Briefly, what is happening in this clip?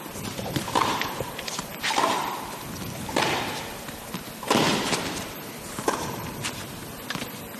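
Tennis rally.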